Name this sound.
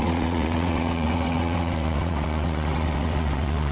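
fire truck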